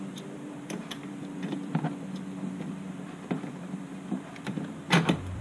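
Scattered metal clicks and light knocks of a 5/16 wrench being worked to loosen the bolt of the rear seat latch's square ring, with a louder knock near the end, over a steady low hum.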